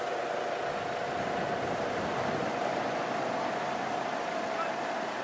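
Steady rush of surf and wind on the beach, with a steady mid-pitched hum running through it that dips slightly in pitch near the end.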